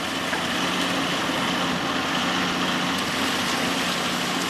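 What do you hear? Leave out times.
Cat 349E excavator's diesel engine (a Cat C13) running steadily as the machine works, a constant engine hum under a wide, even hiss.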